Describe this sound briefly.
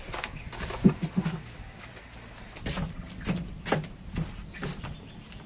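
Scattered knocks, clicks and rustles from a black fabric bag being opened and handled.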